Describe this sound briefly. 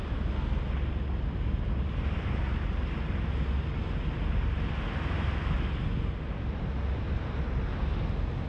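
HADAG harbour ferry underway.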